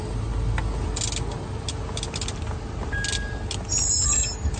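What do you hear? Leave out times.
Honda Odyssey's 3.5-litre V6 idling as a low steady hum, with a few light clicks as the heater and fan controls are set.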